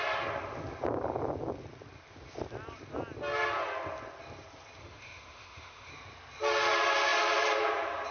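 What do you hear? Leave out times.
Amtrak passenger train led by an EMD F40PH diesel locomotive sounding its air horn in three long blasts.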